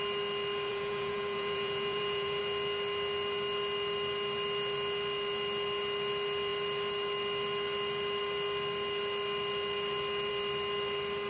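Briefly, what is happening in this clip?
Bee vacuum motor running steadily with an even, high whine over a rushing hiss.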